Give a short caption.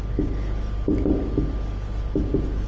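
Marker pen writing on a whiteboard.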